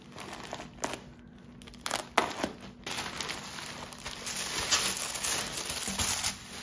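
A plastic poly mailer bag crinkling and rustling as it is poked open with a pen and torn, and its bubble-wrapped contents are pulled out. A few sharp snaps come in the first three seconds, then a steady run of crinkling that is loudest about two-thirds of the way through.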